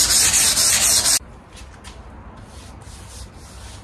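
Hand-sanding primer on a faux-wood furniture top with 220-grit sandpaper: quick back-and-forth rubbing strokes, about four a second, a light sanding to knock off hairs and bumps. The sanding cuts off suddenly about one and a half seconds in, leaving only faint brushing of a paintbrush on the surface.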